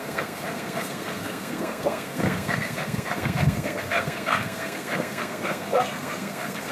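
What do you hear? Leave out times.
German Shepherd panting faintly while walking at heel, with scattered soft clicks and rustles.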